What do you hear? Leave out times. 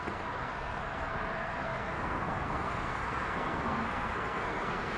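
Road and traffic noise.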